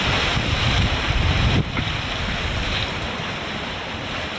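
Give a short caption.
Wind buffeting the microphone over the rush and splash of seawater along a sailboat's hull as it runs downwind through choppy sea.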